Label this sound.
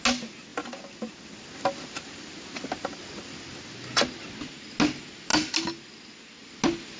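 scraping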